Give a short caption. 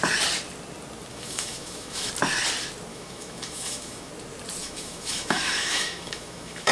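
Long slicing knife cutting through smoked brisket on a wooden cutting board: three separate strokes, each a sharp tap and a short scrape.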